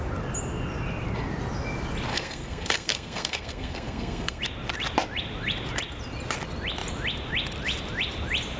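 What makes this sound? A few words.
bird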